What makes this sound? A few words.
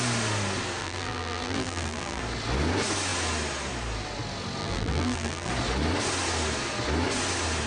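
car engine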